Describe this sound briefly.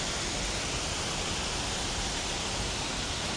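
A waterfall with little water in it gives a steady rush of falling water.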